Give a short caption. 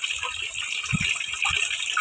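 Water poured from a plastic jerry can into the open end of a tube-well pump pipe, trickling and splashing down into a brick channel below. This is the priming of the pump before the engine is started.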